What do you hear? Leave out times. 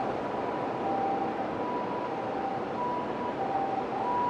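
Outdoor city ambience: a steady wash of traffic and construction-site noise, with faint short beeps at two pitches sounding off and on.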